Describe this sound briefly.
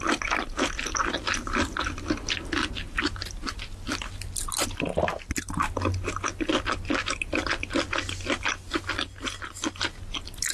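Close-miked chewing of raw shrimp.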